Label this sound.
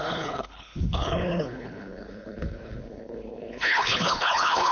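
dog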